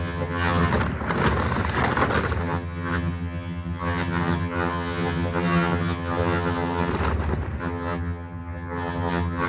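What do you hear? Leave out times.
Rustling and crackling of a plastic bag of dry cat food being handled and poured out, over a steady low rumble.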